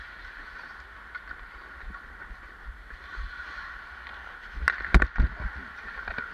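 Ice skates scraping and gliding on rink ice, close to the player, with a burst of several sharp knocks and clatter about four and a half seconds in.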